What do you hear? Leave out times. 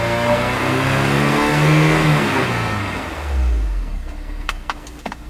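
Honda S2000's 2.0-litre four-cylinder engine revved in neutral, heard from inside the cabin.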